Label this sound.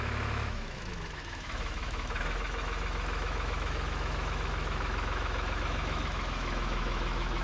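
backhoe engine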